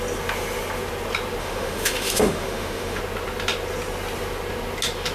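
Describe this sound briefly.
Scattered small clicks and taps of a screwdriver and hand tools working on a Stihl MS 250 chainsaw and being handled on a cluttered metal-strewn workbench.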